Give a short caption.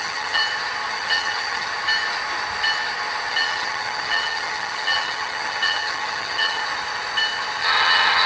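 Sound decoder of a model diesel locomotive, heard through its small speaker.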